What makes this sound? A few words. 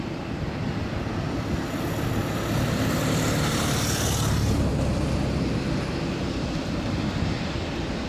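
jet engine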